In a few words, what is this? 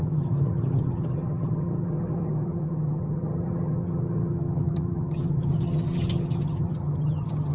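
climbing gear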